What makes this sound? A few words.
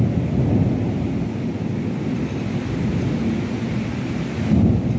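rainstorm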